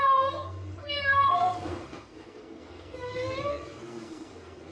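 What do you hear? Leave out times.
A child's wordless high-pitched vocal calls, several in a row with rising and falling pitch, like squeals or mock meows. A steady low hum runs underneath.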